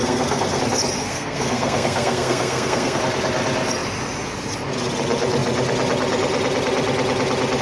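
Atlas 330.1 truck-mounted crane's hydraulic system running under operation with an abnormal metallic drone made of several steady pitches, easing briefly about halfway through and then coming back. The operator has ruled out the relief valve and traces the sound to the hydraulic pump.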